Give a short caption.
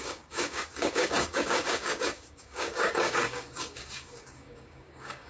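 Knife sawing through a fried fricassé bread roll to slit it open.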